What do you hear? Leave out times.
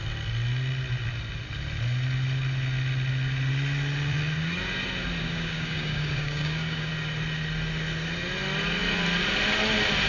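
Snowmobile engine running while riding.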